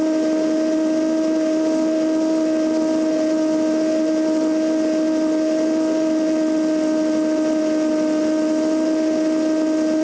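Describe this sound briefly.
Cessna 172N's four-cylinder Lycoming engine and propeller droning steadily in cruise flight, with wind rushing past the camera under the wing. The drone carries a steady, even hum that holds one pitch throughout.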